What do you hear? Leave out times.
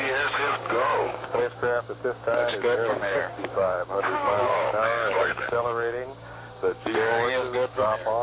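Radio voice transmissions from the launch communications loop, thin and cut off above the mid-range, over a steady low hum.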